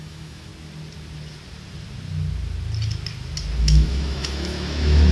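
Small sharp clicks of a screwdriver and fingers working wires into the screw terminals of a motor driver board, several of them in the second half. A low rumble builds underneath from about halfway through.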